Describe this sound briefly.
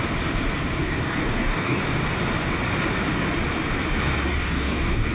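Wind buffeting a helmet-mounted action camera while riding a Honda VFR800 VTEC, with the motorcycle's V4 engine running underneath.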